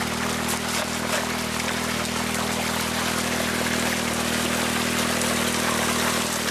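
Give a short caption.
Water rushing steadily through a mini highbanker's aluminium sluice runs, over the constant hum of an engine running at one speed.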